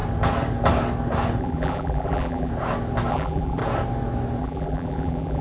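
A handheld squeegee scraping paste across a silk-screen transfer on a plexiglass panel, in quick, faint back-and-forth strokes of about two a second that stop about three and a half seconds in.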